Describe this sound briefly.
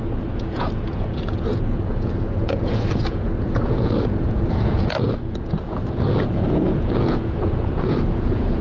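A person eating cereal from a plastic container: a metal spoon scraping and clicking against the plastic, and crunchy chewing, in irregular clicks and crackles over a faint steady hum.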